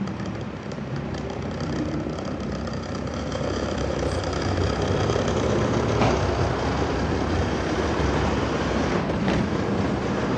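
N-scale model train coaches rolling past, with their wheels rumbling on the track. The rumble grows louder about three and a half seconds in as the coaches come close, and there are two sharp clicks later on.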